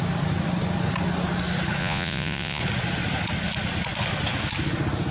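A steady low mechanical hum, like a motor running, under a constant thin high-pitched whine, with a handful of sharp clicks scattered through the middle.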